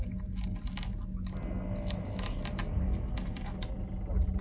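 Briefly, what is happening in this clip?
Kitten crunching dry cat food from a bowl: irregular crisp crunches, over a steady low hum.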